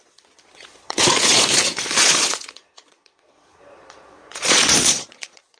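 Plastic Lego parts bag crinkling as it is handled, in two bursts: a longer one of about a second and a half, then a shorter one near the end.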